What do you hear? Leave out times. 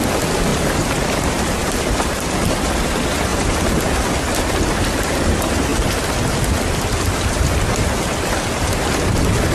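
Steady heavy rain hissing, with fine scattered drop ticks.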